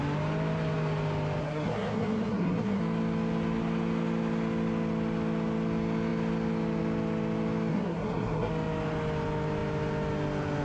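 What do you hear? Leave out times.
SCAT hovercraft engine and fan running hard under way.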